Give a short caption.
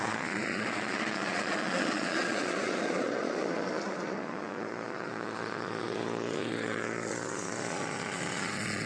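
Heavy diesel buses and trucks driving past in traffic, their engines running, with horns sounding at times. Among them is an Isuzu-built decorated bus.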